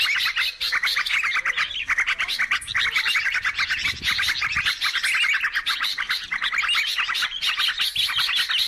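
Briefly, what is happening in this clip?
Dense, unbroken chorus of many bulbuls calling and chattering over one another: yellow-vented bulbuls and sooty-headed bulbuls mixed together as a bird-trapping lure recording.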